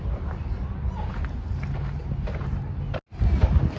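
Low rumble of handling and air noise on the microphone of a phone camera carried while walking, with a sudden drop-out about three seconds in.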